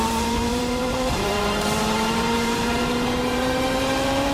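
Crighton CR700W rotary-engined superbike accelerating hard. The engine note climbs steadily, drops sharply at an upshift about a second in, then climbs again through the next gear.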